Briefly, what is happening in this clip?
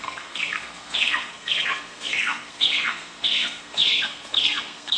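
Caged budgerigars chattering.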